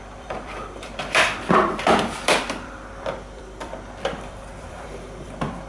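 Plastic memory-bay cover being pressed back into place on the underside of a Lenovo ThinkPad T420 laptop: a string of light plastic clicks and knocks, four louder ones close together about one and a half to two and a half seconds in, then a few fainter taps.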